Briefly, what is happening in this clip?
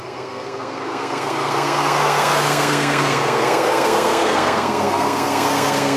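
Cars passing one after another through a bend, their engines accelerating, with engine notes that rise and fall.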